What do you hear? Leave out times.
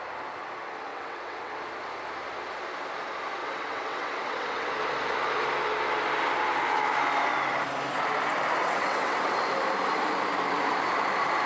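X 73500 diesel railcar passing close by and pulling away.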